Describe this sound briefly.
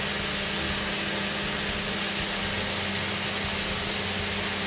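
OKK VC-X500 5-axis machining center running a milling job, with a steady machine hum and a held low tone.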